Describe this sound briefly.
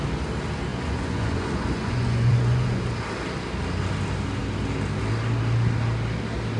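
Steady low hum of road traffic.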